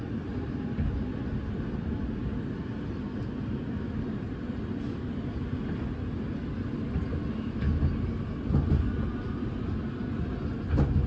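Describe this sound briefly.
A Siemens-equipped R160B subway train running, heard from inside the car: a steady rumble of wheels on rail with a faint motor whine shifting in pitch.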